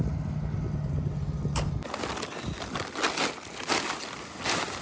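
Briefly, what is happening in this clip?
Truck engine running steadily.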